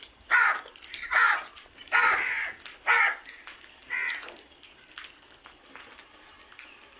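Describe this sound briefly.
A flock of house crows cawing.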